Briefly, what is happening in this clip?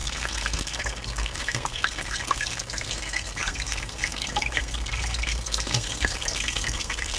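Kkwabaegi twisted dough sticks deep-frying in hot oil in a cast-iron cauldron: a steady, dense sizzle and crackle.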